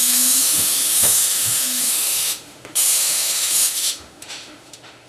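Aerosol cooking-oil spray hissing from the can in a long spray. It stops briefly about two seconds in, then gives a second, shorter burst of about a second, followed by a few light taps.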